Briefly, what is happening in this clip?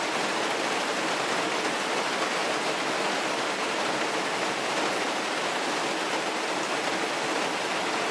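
Heavy rain pouring steadily.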